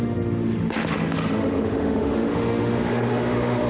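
Motorbike engines running hard at steady high revs as riders speed along a street, with a couple of sharp cracks about a second in.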